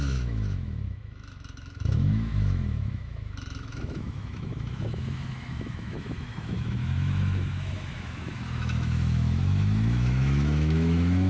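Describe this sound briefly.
A 2002 Acura RSX Type S's 2.0-litre four-cylinder through a Borla cat-back exhaust.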